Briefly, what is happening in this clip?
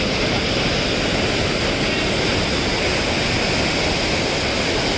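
Lake overflow pouring over a stepped weir: a steady, loud rush of cascading water.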